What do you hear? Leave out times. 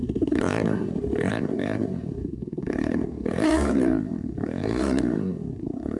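Hero Karizma XMR 210's single-cylinder engine idling through an aftermarket silencer on a bend pipe with the catalytic converter removed.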